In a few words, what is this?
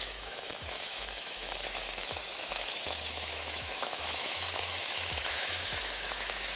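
frying meat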